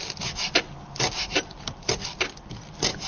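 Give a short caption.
Chef's knife chopping parsley on a thin plastic cutting mat.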